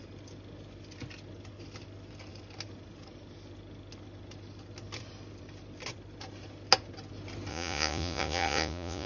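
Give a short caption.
Handling noises from a water monitor being stroked and held on cork bark: irregular rustling and scraping of scales and claws against the bark.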